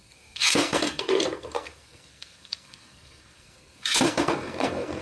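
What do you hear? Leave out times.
Two Beyblade Burst spinning tops clashing in a plastic stadium.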